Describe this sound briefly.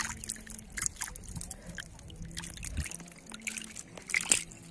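Irregular wet splashes and rustles as small fish are picked out of a wet nylon cast net and dropped into a bucket of water.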